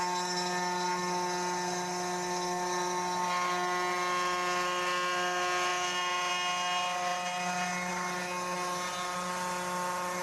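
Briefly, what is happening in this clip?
500 W CNC router spindle with a 3 mm end mill, milling into a coconut shell: a steady motor whine with the rasp of the bit cutting shell and husk fibre.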